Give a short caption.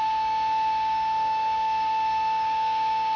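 Amplifier feedback ending a noisecore recording.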